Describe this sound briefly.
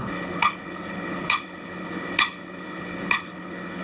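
Kitchen knife chopping on a wooden cutting board.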